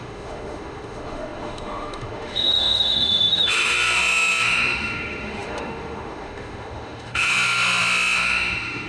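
Gymnasium scoreboard buzzer sounding twice, two loud buzzes of a little over a second each, about three and a half seconds apart, the first led in by a high steady tone lasting about a second.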